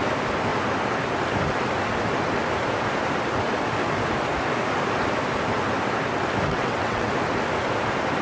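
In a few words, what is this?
river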